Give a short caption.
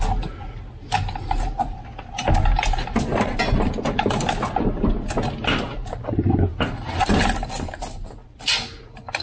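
Manual chain hoist being pulled: steel chain links clinking and rattling, a quick uneven run of clicks and knocks.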